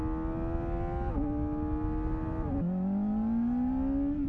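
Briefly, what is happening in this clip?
Kawasaki Ninja sport bike's inline-four engine pulling up through the gears: its note climbs steadily, drops in a step at each upshift and climbs again, several times over.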